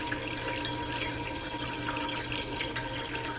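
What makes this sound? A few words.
water tap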